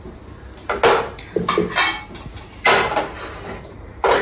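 Metal pots being handled and an aluminium pressure cooker set down on a gas stove's burner grate: three sharp clanks with brief ringing, and a couple of lighter clinks between the first two.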